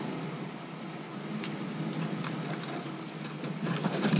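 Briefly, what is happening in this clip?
Pickup truck engine running steadily as it pulls a flatbed trailer forward.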